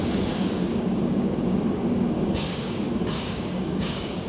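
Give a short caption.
Madrid Metro electric train running.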